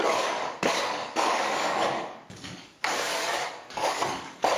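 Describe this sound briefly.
Broad metal scraper blade scraped over a plastered wall in quick repeated strokes, taking surplus dried sand-and-plaster fill off the surface.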